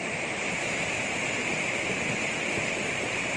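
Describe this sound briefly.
Steady loud rush of a mountain river in spate after a cloudburst, muddy floodwater churning and breaking over boulders.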